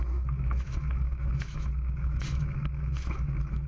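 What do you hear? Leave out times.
Mountain bike rolling fast over a dirt forest trail, heard through a bike-mounted camera: a steady low rumble of tyre and ride vibration with frequent sharp knocks and rattles as the bike jolts over bumps.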